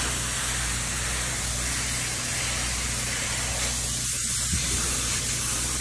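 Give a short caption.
Closed-cell spray foam gun spraying foam onto a wall in long passes: a steady, continuous hiss, with a low hum underneath.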